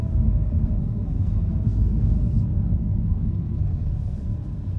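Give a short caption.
Car engine and road rumble heard from inside the cabin as the car pulls away from a stop.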